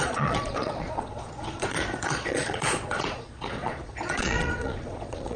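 A cat eating from a ceramic bowl: irregular crunching chews and small clicks, the sharpest about two and a half seconds in and another cluster about a second and a half later.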